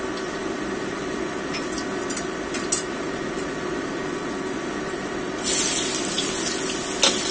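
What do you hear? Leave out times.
Hot oil sizzling in a wok around a frying fish steak.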